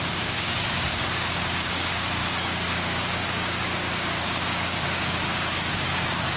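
Heavy typhoon rain and strong wind: a steady, unbroken rush with a deep rumble underneath.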